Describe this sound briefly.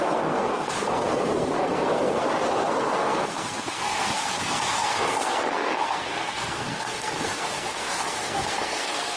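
Wind buffeting the camera's microphone during a fast ride down a ski slope.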